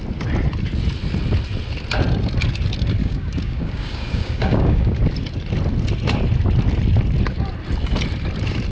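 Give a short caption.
Mountain bike ridden fast on dirt singletrack, heard from a helmet camera: steady wind buffeting the microphone, with frequent rattles and knocks as the bike runs over roots and bumps.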